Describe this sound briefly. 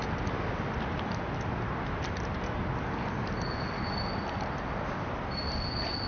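Steady outdoor city background noise, an even low rush, with faint footstep-like clicks.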